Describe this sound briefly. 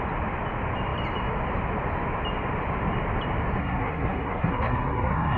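Steady outdoor background hiss and rumble, with a few faint bird chirps scattered through it.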